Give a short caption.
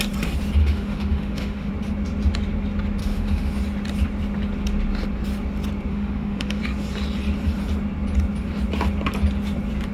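Pages of a paperback textbook being turned and leafed through by hand: soft, irregular paper rustles and flicks.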